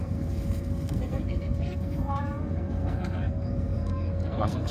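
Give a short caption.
Cabin noise inside a CRH380A high-speed train running at about 140 km/h: a steady low rumble from the wheels and track.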